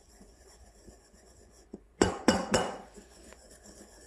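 Milk jug of freshly steamed milk knocked on the counter three times in quick succession about two seconds in, each knock ringing briefly, to break up air bubbles in the foam; faint swirling of the milk around it.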